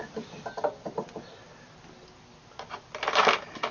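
Clicks and light knocks of an ignition coil and its leads being handled and fitted to a motorcycle frame, with a louder scraping rustle about three seconds in.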